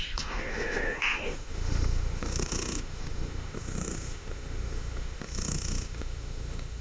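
Domestic cat purring in low rumbles while it wrestles a leather strap, with several short rustling scratches of claws and strap against the carpet.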